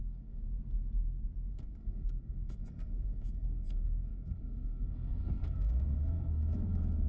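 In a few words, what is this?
car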